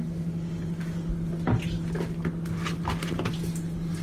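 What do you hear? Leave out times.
Steady low hum with scattered soft clicks and taps of kitchen handling as oil is poured into a bowl of spices.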